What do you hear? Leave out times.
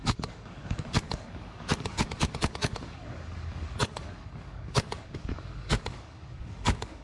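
Paintball markers firing: dozens of sharp pops at irregular intervals, some in quick runs of two or three, over a steady low rumble.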